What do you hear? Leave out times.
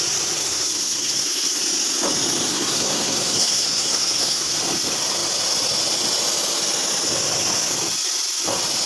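CNC vertical machining center milling a metal block with an end mill: a steady high-pitched hiss of the spindle and cutter.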